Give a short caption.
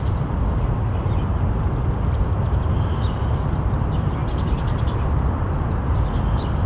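Songbirds chirping in short high phrases, in three brief spells, over a steady low background rumble.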